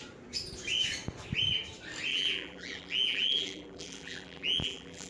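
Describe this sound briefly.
Caged birds calling in an aviary.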